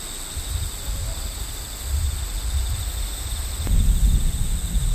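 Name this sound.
insects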